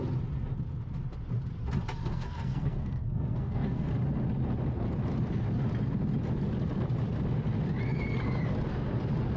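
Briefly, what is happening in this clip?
Pax family roller coaster train rolling out of the station and climbing the lift hill: a steady low rumble with scattered sharp clacks from the track and train. The rumble carries on steadily as the train nears the top and moves along the track.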